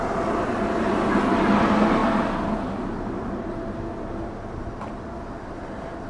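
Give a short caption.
Cars driving slowly past on a street, over a steady street hum.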